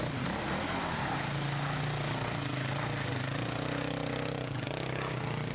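Enduro motorcycle engine revving hard while the rear wheel spins in deep mud, held at high revs with the pitch wavering up and down.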